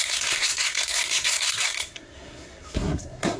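Hand-turned pepper grinder grinding over a pot: rapid, even ratcheting clicks that stop a little past halfway through. Two short knocks follow near the end.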